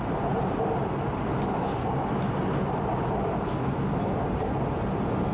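Steady rumble of a Shanghai Metro Line 9 train running along the line, heard from inside the carriage.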